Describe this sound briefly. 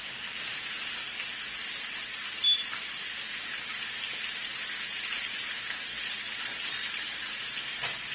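Bacon sizzling in a frying pan: a steady crackling hiss.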